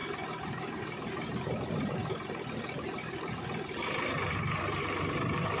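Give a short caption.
Tractor diesel engine running steadily while powering a tractor-mounted post-hole auger.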